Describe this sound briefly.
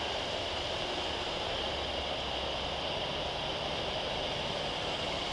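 Boeing 737-800's CFM56-7B turbofan engines at low taxi power as the airliner taxis.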